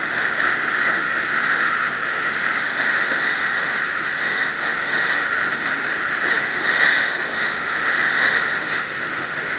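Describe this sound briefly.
Steady rushing hiss of water and wind as a windsurf board planes fast across choppy lake water, swelling slightly now and then.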